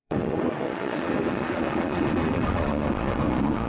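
Nissan GT-R R35's twin-turbo V6 idling steadily. The sound starts a moment in, after a brief silence.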